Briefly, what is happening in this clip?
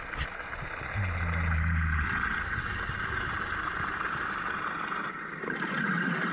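A diver breathing underwater through a compressor-fed hookah regulator.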